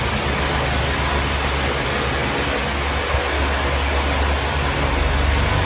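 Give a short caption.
Steady background noise, an even hiss over a low hum, with no distinct sounds standing out.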